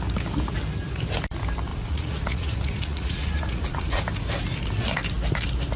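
A cat's paw scratching and tapping faintly on a wooden tabletop, scattered soft clicks over a low steady room hum.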